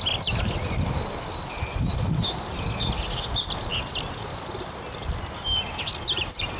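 Small birds chirping and calling, many short high notes scattered throughout, over irregular low rumbles and thumps.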